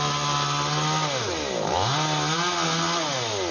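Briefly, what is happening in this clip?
Chainsaw running at full speed as it cuts through the wood of a felled tree. Its motor drops in speed and winds back up several times as the throttle is let off and squeezed again.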